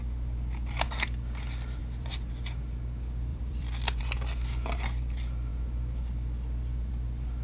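Scissors snipping through thick white cardstock: a few short, sharp cuts, grouped about a second in and again around four to five seconds in, over a steady low hum.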